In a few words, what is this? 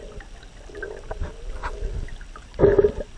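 underwater water movement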